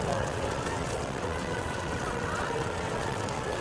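A car fire burning steadily: a dense, even hiss of flames with faint scattered crackles.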